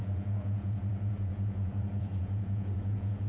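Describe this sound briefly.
Class 142 Pacer railbus running, heard from inside by the doors. Its underfloor diesel engine makes a steady, loud low drone with a fast, even pulsing.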